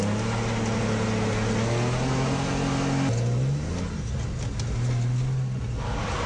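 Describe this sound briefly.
BMW E30's M30B35 straight-six engine revving hard under racing load, its pitch climbing and falling again and again through the gears.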